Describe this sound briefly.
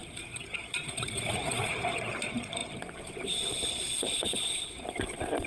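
Scuba diver breathing underwater through a regulator.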